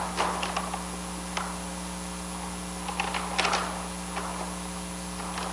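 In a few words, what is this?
clicks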